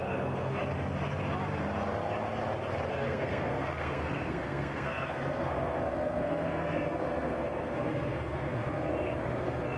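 Race truck diesel engines running on a circuit as the trucks drive past, a steady low drone with higher engine notes that rise and fall.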